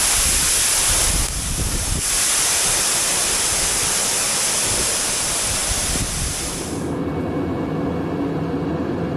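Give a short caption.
Waterfall cascading over rocks: a steady rush of falling water, with wind buffeting the microphone in low gusts.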